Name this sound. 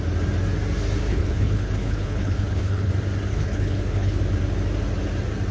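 engine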